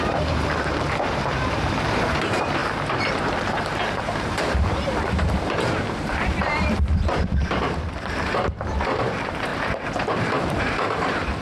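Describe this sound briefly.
Truck engine running under tow load.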